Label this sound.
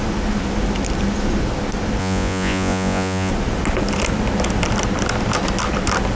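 screwdriver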